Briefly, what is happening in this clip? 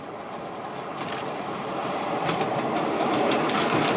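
Diesel-hauled passenger train of Mk1 coaches approaching and passing close by: engine noise builds steadily.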